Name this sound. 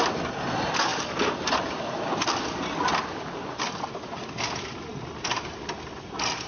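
machinery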